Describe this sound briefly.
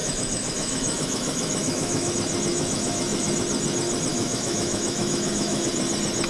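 Small helicopter's engine and two-blade rotor running steadily on the ground.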